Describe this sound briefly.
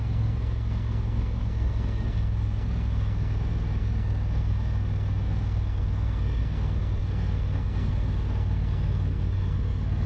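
Honda Transalp XL750's parallel-twin engine running steadily at low revs, its pitch shifting only slightly.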